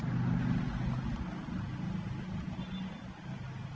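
A low background rumble that slowly fades.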